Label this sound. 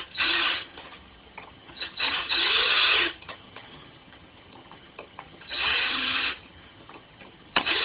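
cordless drill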